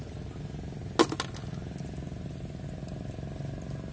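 A mangrove clam shell clacks sharply a couple of times, as if dropped into a plastic bucket among other clams, about a second in. Under it, a steady low engine hum runs on.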